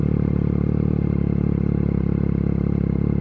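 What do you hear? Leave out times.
Motorcycle engine heard from the rider's seat, its pitch rising and falling with the throttle and breaking at several gear changes.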